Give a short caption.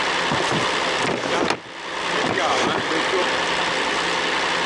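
A motor running steadily under faint, distant voices.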